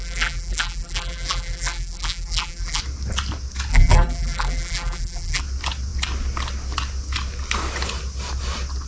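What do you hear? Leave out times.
Micro pig chewing and crunching corn, with many small crisp clicks as it eats and noses along the blanket.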